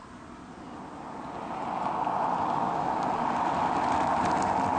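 A car approaching, its road and tyre noise rising steadily out of near silence to its loudest near the end, as in a drive-by.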